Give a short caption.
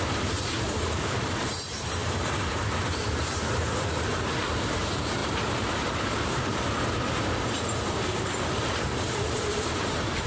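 Freight train of tank cars rolling past at speed: a steady rumble of steel wheels on rail with scattered clacks. A faint high wheel squeal comes and goes.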